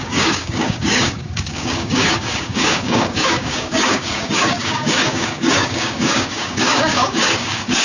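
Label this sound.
saw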